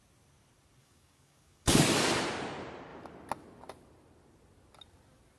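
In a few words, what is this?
rifle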